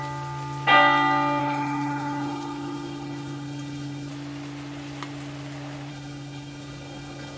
Münsing, Deutschland - Münsing - rain and church bell at night
Münsing - rain and church bell. [I used the Hi-MD recorder Sony MZ-NH900 with external microphone Beyerdynamic MCE 82]
Münsing, Germany, 14 May